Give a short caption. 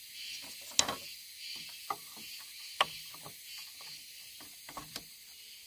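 Bamboo poles knocking and clicking against each other as they are fitted into a bamboo frame, in irregular sharp taps, a few much louder than the rest.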